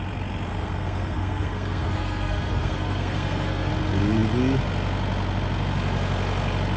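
Kubota diesel tractor engine running steadily as its front-end loader works a round hay bale down into a pickup bed. A brief rising whine comes about halfway through.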